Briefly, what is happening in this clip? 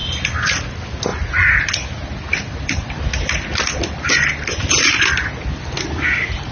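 Small open fire of dry twigs and leaves crackling, with sharp pops and a few louder rustling crunches of dry material. Crows caw several times in the background.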